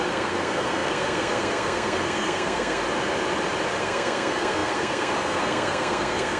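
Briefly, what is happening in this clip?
Steady rush of airflow and air-conditioning noise in a Boeing 737-800 cockpit on final approach.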